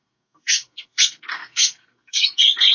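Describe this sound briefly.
Pet budgerigar chirping.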